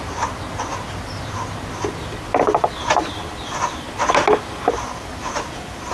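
Wooden swing-type wool picker being rocked back and forth to tease fleece: light clacks, with two louder bursts of rattling knocks about three seconds and about four seconds in.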